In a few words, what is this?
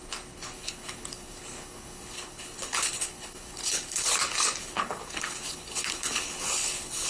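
tape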